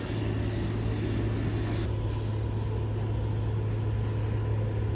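A steady, low engine drone over a broad noisy background.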